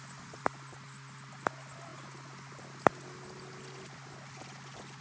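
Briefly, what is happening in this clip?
Outdoor pond ambience picked up by a fixed webcam microphone: a steady low hum under a fine, high-pitched crackle.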